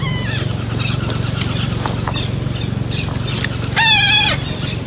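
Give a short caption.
Scattered bird calls: a few short, thin downward-slurred notes.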